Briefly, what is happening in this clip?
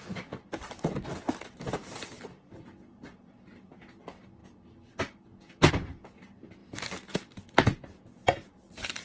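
Household cleaning sounds at a wooden table: irregular knocks and clatters of small objects being picked up and set down, with crinkling and rustling of paper napkins or towels as the table is cleared and wiped.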